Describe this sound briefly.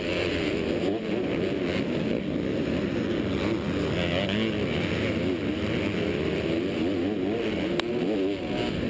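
Motocross bike engine racing hard, its pitch repeatedly rising and falling as the rider revs, shifts and rolls off through the turns, heard from a helmet-mounted camera.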